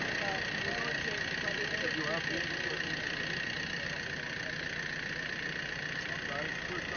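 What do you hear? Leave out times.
Jeep-mounted mobile water filtration unit running steadily, a constant machine hum with a high-pitched whine, under the murmur of many voices.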